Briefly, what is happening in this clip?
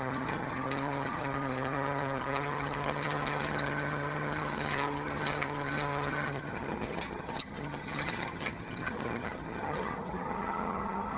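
Folk-race car's engine heard from inside the cabin at racing speed.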